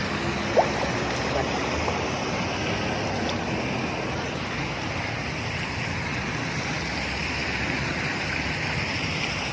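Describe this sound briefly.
Steady rushing water noise of a shallow river.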